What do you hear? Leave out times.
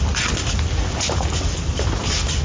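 Sparse, irregular scuffs and clicks of movement, over a steady low hum.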